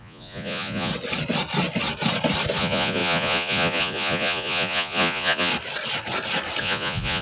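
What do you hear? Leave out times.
Wire brush scrubbing the charred surface of wooden table boards in quick back-and-forth strokes.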